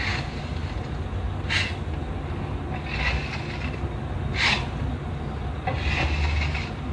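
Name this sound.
putty knife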